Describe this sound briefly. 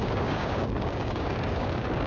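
Steady, loud rush of freefall wind buffeting the camera microphone during a skydive.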